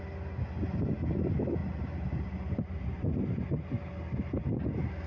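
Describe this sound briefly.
Crawler excavator's diesel engine running under load as the machine swings and digs into the earth face.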